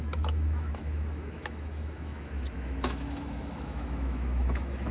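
City street noise: a steady low rumble with scattered sharp clicks and snatches of voices.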